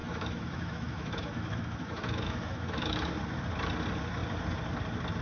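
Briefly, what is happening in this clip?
Road roller's diesel engine running steadily.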